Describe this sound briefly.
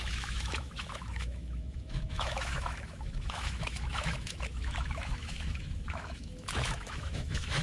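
Bare feet and hands sloshing and splashing through ankle-deep water in a flooded grassy field, in a dense run of short irregular splashes.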